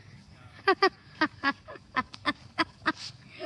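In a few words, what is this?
laughter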